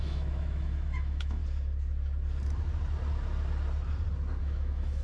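Scania S770's 16-litre V8 diesel running steadily, a deep even rumble heard from inside the truck cab.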